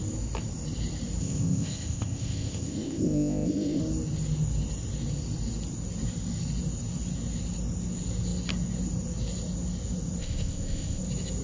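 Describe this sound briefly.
A steady, high-pitched insect trill runs throughout.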